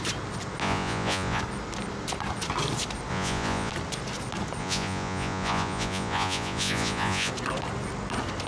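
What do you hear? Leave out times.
A basketball bouncing on an outdoor asphalt court with sneaker footsteps, heard as irregular sharp knocks over a low steady hum.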